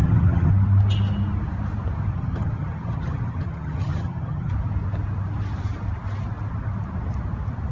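Steady low rumble of outdoor background noise, like road traffic, with a few faint brief clicks.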